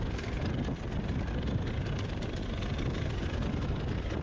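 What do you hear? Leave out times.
Husqvarna TE300 two-stroke enduro motorcycle running steadily as it is ridden over off-road terrain.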